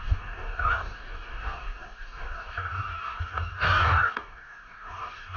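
Riding down a snow slope: edges hissing and scraping over the snow, with louder swooshes of turns, the biggest about four seconds in and followed by a sharp click, over a low wind rumble on the microphone.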